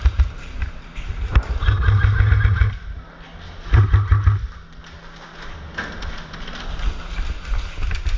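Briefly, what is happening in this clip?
Airsoft rifles firing two bursts.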